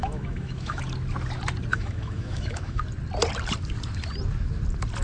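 Boat motor running steadily at low speed, with scattered clicks and knocks over it and one sharp knock at the start.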